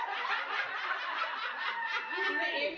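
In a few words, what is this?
women laughing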